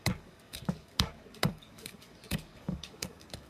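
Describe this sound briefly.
Knife cutting and peeling a pumpkin on a wooden board.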